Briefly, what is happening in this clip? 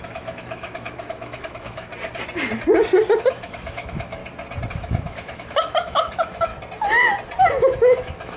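A small motor in a toy hand buzzing steadily with a fast pulsing rattle.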